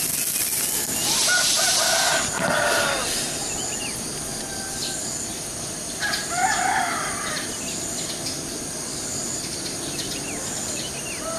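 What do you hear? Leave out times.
Chickens.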